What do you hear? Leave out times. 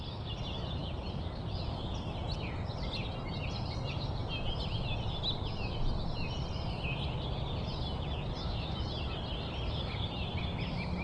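Many birds chirping and singing together over a low steady rumble.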